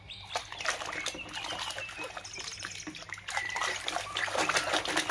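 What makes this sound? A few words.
mud splashing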